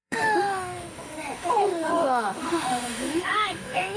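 Several children's voices talking and exclaiming over one another, with no single speaker clear. The chatter starts abruptly a moment in and includes a few high-pitched exclamations near the end.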